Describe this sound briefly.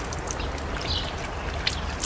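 Water trickling steadily, with short bird chirps now and then.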